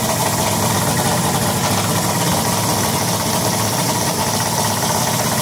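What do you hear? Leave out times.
Johnson Ocean Runner 225 V6 two-stroke outboard running steadily with its cowling off, on freshly rebuilt carburetors and a new VRO fuel pump hose.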